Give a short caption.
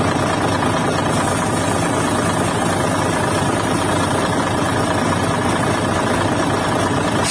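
Isuzu Giga tractor head's diesel engine idling steadily.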